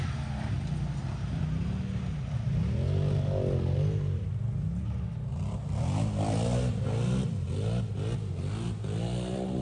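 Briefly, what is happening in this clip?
ATV engine revving hard in deep mud, its pitch rising and falling again and again as the spinning tyres churn the quad through the bog.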